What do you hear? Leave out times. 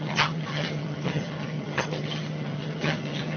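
Knocks and clicks of service rifles being handed out through an armory's barred issue window and handled, about half a dozen separate strikes.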